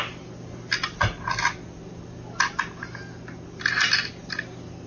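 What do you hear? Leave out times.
Scattered sharp clicks and taps of fly-tying tools and scissors being picked up and handled at the vise.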